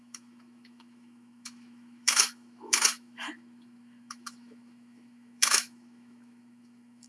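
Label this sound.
camera shutter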